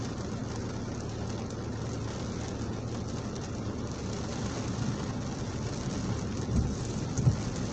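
Rain pattering on a car's windscreen, heard from inside the cabin over the steady low hum of the idling engine. Near the end the windscreen wiper sweeps across the glass with two short low thumps.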